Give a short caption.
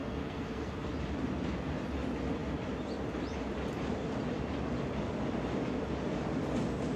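Diesel freight locomotive ND602 approaching across a girder bridge.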